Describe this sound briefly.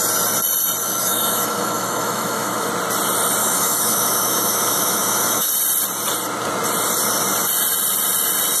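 Milling machine spindle running, a small drill bit cutting an oil hole into a plastic R/C differential bulkhead.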